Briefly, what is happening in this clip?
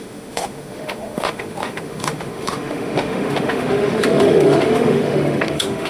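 Close-miked chewing of fried rice, with wet mouth sounds and many short, sharp crunchy clicks.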